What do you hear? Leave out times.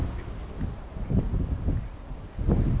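Wind buffeting the microphone in gusts: a low rumble that swells and drops several times.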